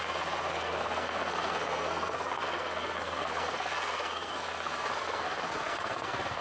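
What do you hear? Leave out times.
Swedish Army NH90 twin-engine military transport helicopter hovering low: a steady beat of the main rotor with a dense rushing noise and a thin high turbine whine.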